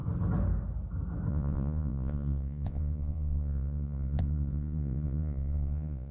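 A low, steady rumble with two faint clicks about a second and a half apart midway through.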